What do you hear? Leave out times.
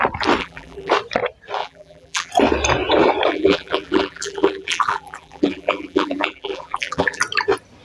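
Close-miked eating of water-filled pani puri: crisp puri shells crunching and wet, squishy chewing in irregular bursts of quick crackles, with a few short dull low thumps.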